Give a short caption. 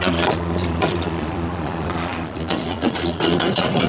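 Long Allen key working screws out of the metal trim panel on a Decked truck-bed drawer system: scattered small clicks and scrapes of metal on metal and plastic.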